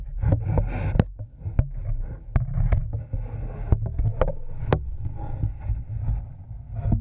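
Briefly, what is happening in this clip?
Muffled handling noise from an underwater camera: a steady low rumble with many sharp clicks and knocks as the camera and its line are jostled in the water.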